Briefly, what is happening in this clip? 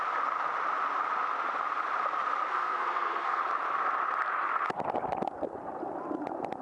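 Small waterfall tumbling over rocks: a steady rush of falling water.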